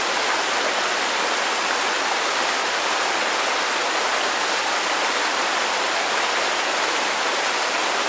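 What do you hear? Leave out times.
River stream running: a steady, unchanging rush of flowing water, with little deep rumble.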